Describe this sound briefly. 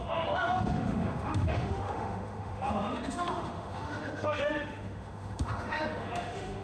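Football players shouting to each other across an indoor five-a-side pitch, echoing in a large hall.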